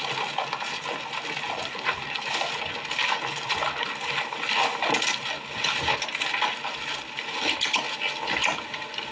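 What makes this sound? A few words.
footsteps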